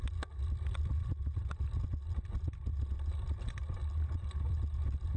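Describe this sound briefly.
Heavy, steady wind buffeting and rumble on a bike-mounted camera's microphone as a mountain bike rides a dirt singletrack, broken by frequent knocks and rattles as the bike goes over rough ground.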